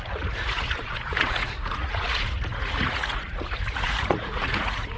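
Wind rumbling on the microphone over uneven sloshing and splashing of shallow water as a kayak is pushed along on foot.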